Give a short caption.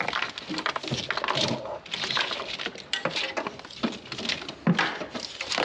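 A wiring harness in corrugated plastic loom being pushed and pulled through a truck's firewall by hand: irregular rustling, scraping and clicking of plastic against metal and wires.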